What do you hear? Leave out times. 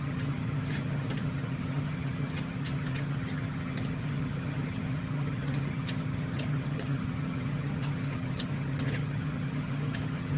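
Hands handling trading cards and clear plastic card holders: scattered light clicks and rustles over a steady low electrical hum.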